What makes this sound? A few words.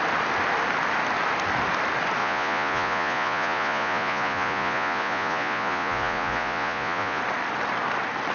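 applause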